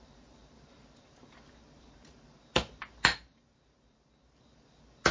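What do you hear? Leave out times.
Hammer blows on a steel dumbbell weight used as an anvil, cracking the hard plastic bobbin off a vacuum motor's copper coil to free the wire.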